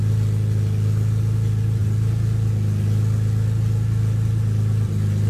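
BMW E46 M3's S54 inline-six idling steadily through newly fitted Megan Racing headers with the exhaust's front section not yet installed, so it exits at the headers and is very loud: a deep, even drone.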